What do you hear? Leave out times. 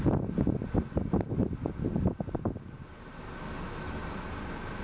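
A steady mechanical hum, like an idling engine, runs throughout.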